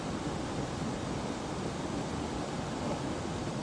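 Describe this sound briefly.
Steady rushing cockpit noise of an Embraer Legacy 600 business jet in flight, airflow and air-conditioning hiss with no distinct tones.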